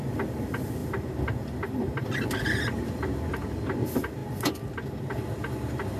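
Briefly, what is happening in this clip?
Truck engine and road rumble heard from inside the cab while driving. The engine note rises and falls a few times as it pulls and changes speed, with scattered knocks and rattles.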